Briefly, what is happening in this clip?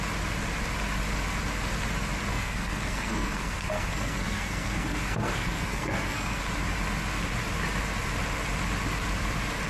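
Chicken, mushrooms and mixed vegetables sizzling steadily in a coated pot, with a few sharp knocks of a wooden spatula against the pot.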